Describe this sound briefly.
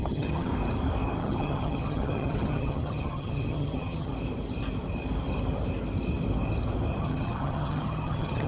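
Crickets chirping in a steady, even pulse, faint, over a low rumble.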